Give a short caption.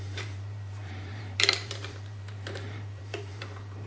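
Sharp, irregular metal clicks and clinks of a spanner and bolts as a power-feed motor bracket is fastened to a milling machine table, some in quick clusters, over a steady low hum.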